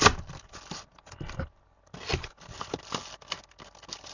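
A mail package being torn and pulled open by hand: short irregular bursts of tearing, crinkling and scraping of paper or plastic.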